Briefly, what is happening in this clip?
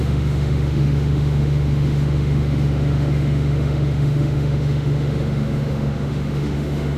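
A steady low mechanical hum with a constant pitch.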